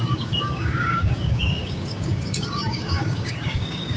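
Small birds chirping in short, scattered calls over a low steady rumble, with a couple of faint clicks in the second half.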